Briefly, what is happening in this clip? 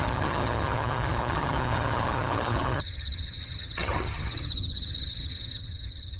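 A motorcycle engine running under way.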